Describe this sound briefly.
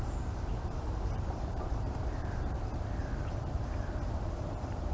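Steady low wind rumble on the microphone.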